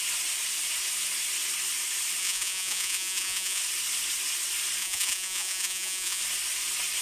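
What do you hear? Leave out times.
Chicken pieces frying in oil in a wok, giving a steady sizzle.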